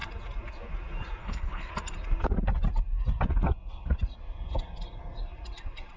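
Hand tools clinking and knocking on metal bolts and suspension parts under a car, in irregular sharp taps. A louder, busier run of knocks comes about two to three seconds in.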